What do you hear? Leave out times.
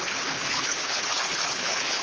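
Steady running water like a flowing stream, with a few faint steady low tones underneath.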